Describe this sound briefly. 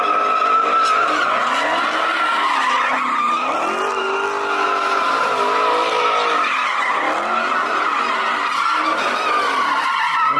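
Car doing donuts: a steady, high tire squeal that wavers in pitch, with the engine revving up and falling back again and again underneath.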